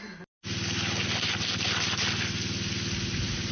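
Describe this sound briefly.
A dog biting and lapping at water gushing from a garden hose: a dense crackly splashing and chomping noise over a steady low hum.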